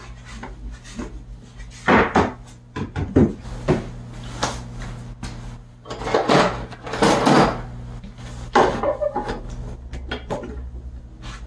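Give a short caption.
Scattered wooden knocks and clatter as a plywood folding table and a jointed wooden puppet with its little bench are handled and set down.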